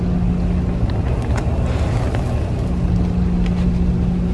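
Steady low machine hum over a low rumble, with a few faint light taps.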